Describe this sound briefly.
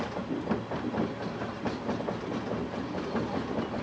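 Vekoma/Caripro monorail car running along its elevated rail: a steady rumble of wheels on the track, full of small clicks and rattles.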